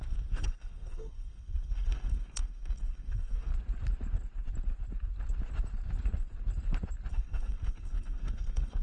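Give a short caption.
Action camera strapped to a running dog's back, jolted by every stride: a rapid, continuous pounding and rubbing of fur and harness against the camera housing.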